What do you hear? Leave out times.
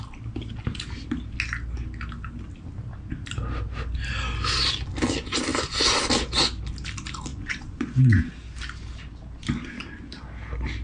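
A man eating ramen noodles up close, slurping and chewing with many small wet mouth clicks.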